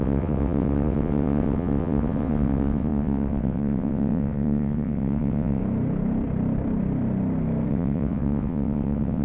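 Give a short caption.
Racing kart engine close to the microphone, its pitch climbing on the straights and dropping off for the corners again and again.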